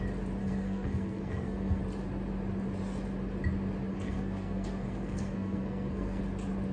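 Fingers mixing cooked rice with a wet curry on a plate and chewing, soft squishy eating sounds with small scattered clicks, over a steady low hum.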